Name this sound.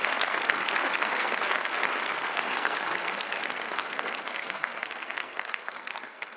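applause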